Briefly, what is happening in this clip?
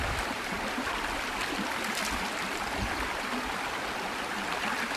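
Shallow, clear stream running over rocks with a steady rushing babble, and a few brief splashes and dull bumps from hands scooping the water.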